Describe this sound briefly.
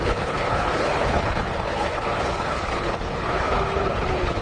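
Hitachi crawler excavator's diesel engine running under load as it digs, with a steady hydraulic whine that bends in pitch now and then and a low rumble.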